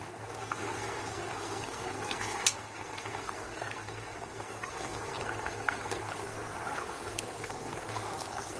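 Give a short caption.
Chicken pieces deep-frying in hot oil with a steady bubbling sizzle. A few sharp metallic clicks of tongs and a spoon against the pot sound as the pieces are turned over.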